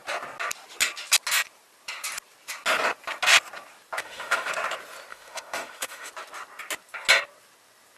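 Metal bunk bed frame parts being handled during assembly: irregular clinks, knocks and scraping of the metal tubes and brackets.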